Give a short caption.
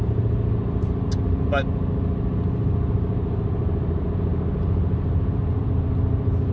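Steady road and engine noise heard from inside a car cruising at highway speed: a low rumble of tyres with an engine hum.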